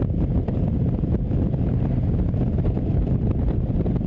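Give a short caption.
Indian V-twin motorcycle cruising at steady highway speed: a steady engine drone mixed with road noise and low wind rumble on the microphone.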